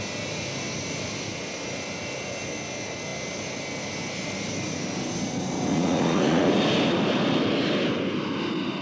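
Jet transport aircraft taking off: a steady roar of jet engines with a high whine, swelling louder about five and a half seconds in, then cut off suddenly near the end.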